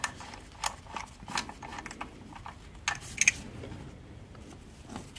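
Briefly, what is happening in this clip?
Irregular light metallic clicks and ticks of a socket and ratchet on an engine oil pan drain plug as it is refitted with a new washer and tightened, with a few sharper clicks now and then.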